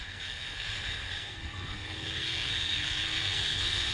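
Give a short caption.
Motorcycle on the move: a steady rush of wind on the mic with the engine's low drone underneath.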